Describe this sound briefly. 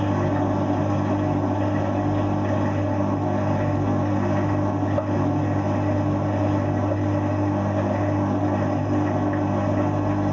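Fisher & Paykel Nautilus dishwasher's pump motor running with a steady low hum, heard from inside the tub.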